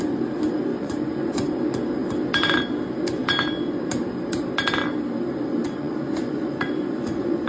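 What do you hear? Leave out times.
Hand hammer striking hot steel bar on an anvil while bending a scroll.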